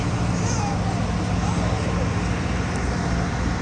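Tour boat's engine running with a steady low drone under an even hiss, with faint voices in the background.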